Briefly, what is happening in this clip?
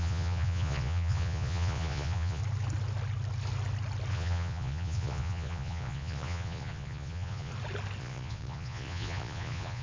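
Steady low hum of a boat engine running, under a faint hiss of wind and water.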